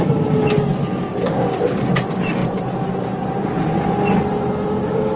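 A 700 hp airfield fire truck's engine and drivetrain heard from inside the cab while driving: a steady drone with a whining tone whose pitch dips and then climbs slowly as the truck gathers speed, with a few light clicks.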